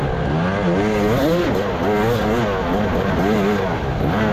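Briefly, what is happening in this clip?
Off-road racing dirt bike engine, heard on board, revving up and falling back over and over.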